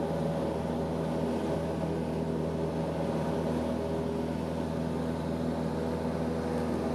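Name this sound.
light aircraft engine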